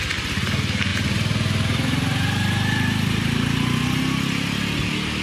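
Small single-cylinder Honda motorcycle engine pulling away, getting louder about half a second in as it rides out onto the road, then fading as it goes off.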